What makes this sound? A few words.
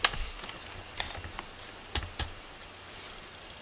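tapping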